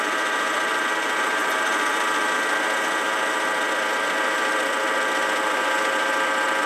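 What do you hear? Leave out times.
Grizzly G0755 mill/drill running a slitting saw through angle iron: a steady machining whine with several held tones over a hiss of cutting, unchanging throughout.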